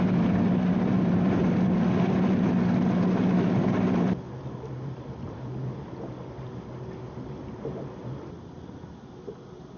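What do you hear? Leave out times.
Outboard motor on a bass boat running at speed, a steady engine hum mixed with wind on the microphone and rushing water.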